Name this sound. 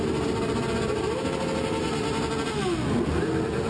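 motorcycle engine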